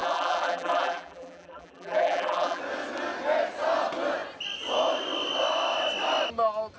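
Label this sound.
crowd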